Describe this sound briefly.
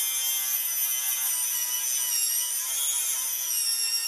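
Dremel rotary tool spinning up and cutting through a cured carbon fibre composite tube. It starts with a steady high whine.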